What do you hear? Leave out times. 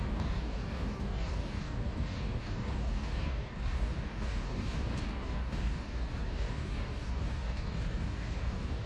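Norfolk Southern manifest freight train's cars rolling past with a steady heavy rumble.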